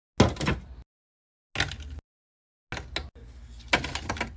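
Hard plastic divided candy tray knocked and handled, and sugar-coated gummy candies clattering as they are dropped into its compartments. Three short bursts, each cut off abruptly, the loudest a sharp knock about half a second in.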